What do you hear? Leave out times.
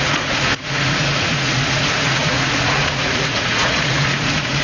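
A steady low mechanical hum, like a running engine or motor, under an even hiss.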